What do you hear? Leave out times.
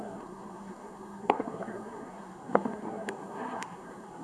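Fireworks display.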